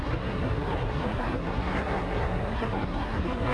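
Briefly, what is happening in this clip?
Wind rushing over the microphone of a sportbike cruising at steady highway speed, with the motorcycle engine running underneath at an even pitch.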